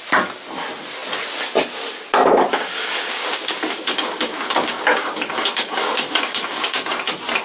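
Metal clicking and clinking as a lathe chuck is worked loose and unscrewed by hand from the threaded spindle nose, with a sharp knock about two seconds in and a louder clunk near the end.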